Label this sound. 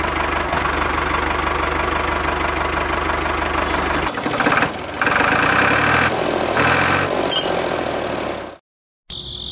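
rooster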